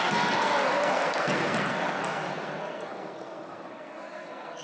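Scattered applause and spectators' voices in a sports hall after a point, fading away over the first couple of seconds.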